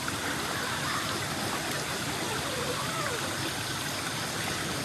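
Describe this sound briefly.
River water running steadily over and between boulders, an even rushing with no breaks.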